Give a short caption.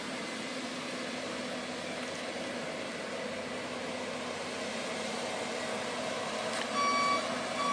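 Heavy truck diesel engines running steadily and growing louder.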